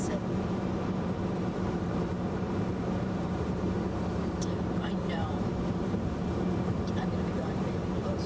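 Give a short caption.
Steady road and tyre noise inside the cabin of a 2011 VW Tiguan cruising at highway speed, with a constant low drone.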